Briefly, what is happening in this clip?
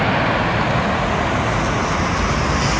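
Twin-engine jet airliner on final approach with its landing gear down, its engines a steady rumble that fades as it descends away toward the runway.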